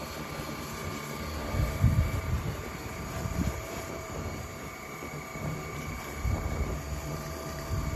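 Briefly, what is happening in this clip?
Pressure washer running steadily, a constant motor whine over the hiss of water jetting against a lawn mower's deck and wheels, with irregular low thuds as the spray moves.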